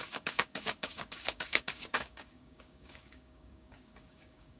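Tarot cards being shuffled: a fast run of crisp card clicks that stops a little over two seconds in, followed by a few faint taps of cards being handled.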